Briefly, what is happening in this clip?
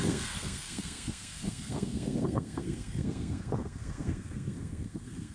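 Wind buffeting the phone's microphone in a loud, gusting low rumble, over small waves washing onto a sandy beach.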